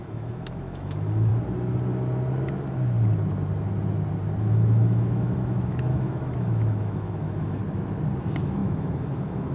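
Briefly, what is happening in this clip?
Car driving, heard from inside the cabin: steady engine and road rumble.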